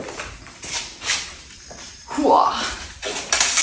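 Two heavy electric unicycles being wheeled by their trolley handles into place on a concrete floor: scattered scuffs and knocks, ending in a sharp clack shortly before the end.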